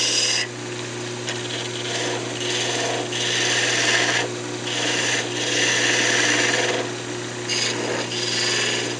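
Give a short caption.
Wood lathe motor humming steadily while a spindle gouge cuts the spinning cocobolo blank in repeated passes.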